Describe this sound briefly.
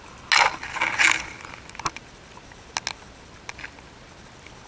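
Sharp knocks and clicks picked up by an underwater camera.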